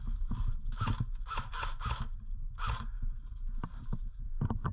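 Footsteps thudding on a wooden plank floor, with a run of short hissing rustles in the middle.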